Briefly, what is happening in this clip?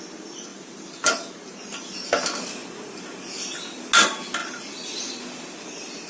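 Portable butane gas stove being lit.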